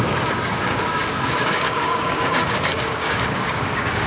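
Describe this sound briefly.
Electric bike in motion: a faint steady whine from the 500-watt motor over the rumble of narrow street tyres rolling on pavement, with a few sharp clicks.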